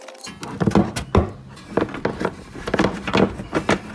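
Irregular knocks and taps, loudest about a second in: hands working behind a plastic wheel-arch liner to pull an electrical cable and its connector through.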